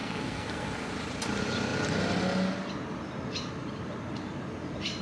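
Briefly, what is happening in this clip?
Outdoor ambience.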